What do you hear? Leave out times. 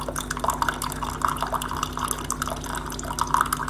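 Cuisinart single-serve coffee brewer dispensing a thin stream of hot coffee into a ceramic mug, with continual dripping and splashing over a steady low hum.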